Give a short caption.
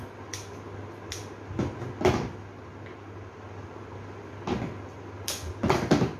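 Sharp clicks and knocks from arranging cut roses: scissors snipping stems and being set on the table, and stems handled at a floral-foam block. They come in two clusters.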